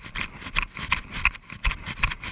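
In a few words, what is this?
footsteps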